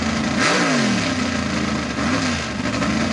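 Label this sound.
race car engine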